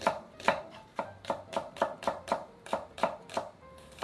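Chef's knife slicing half an onion into strips on a wooden cutting board: an even run of knocks as the blade hits the board, about three to four a second, stopping shortly before the end.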